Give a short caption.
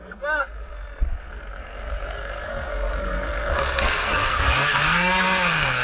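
Chainsaw cutting through a large pine trunk.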